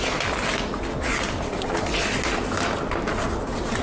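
Folded paper instruction sheet being unfolded and handled, rustling in short, irregular scrapes.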